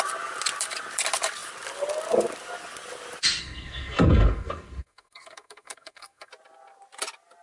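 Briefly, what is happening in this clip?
Light clicks and knocks of a greased tapered roller bearing being fitted into a trailer hub on its spindle by hand.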